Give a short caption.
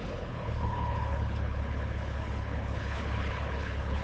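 Caterpillar 3406E inline-six diesel of a Peterbilt 379 semi truck running.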